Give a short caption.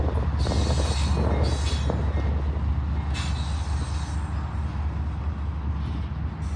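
Union Pacific freight train's cars rolling past at speed: a heavy, continuous rumble of steel wheels on rail.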